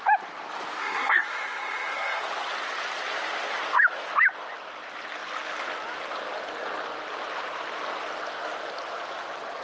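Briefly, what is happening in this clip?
An animal giving short, loud, barking or honking calls in groups of two to four.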